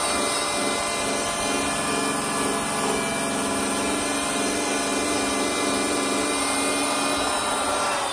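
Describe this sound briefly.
Milwaukee buffer with a wool pad running, cutting compound into fresh paint on a bumper cover.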